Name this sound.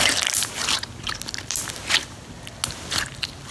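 slime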